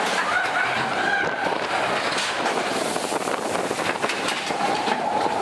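Matterhorn Bobsleds roller-coaster car running along its tubular steel track, a loud steady rumble and clatter of the wheels.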